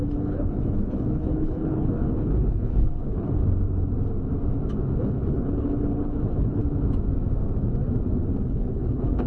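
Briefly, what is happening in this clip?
Nissan Skyline GTS-t's RB20 turbocharged straight-six, heard from inside the cabin, running hard under load. Its note climbs several times and drops back as the car accelerates through the gears, over heavy road and tyre noise, with a few light clicks.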